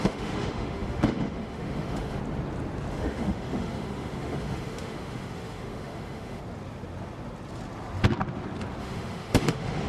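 Aerial firework shells bursting: four sharp booms, a pair about a second apart near the start and another pair about three quarters of the way through, each trailing off into a low rumble.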